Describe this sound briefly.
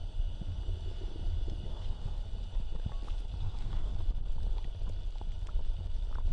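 Low, uneven wind rumble on the microphone, with faint pops and ticks from a pot of stew bubbling over a charcoal grill.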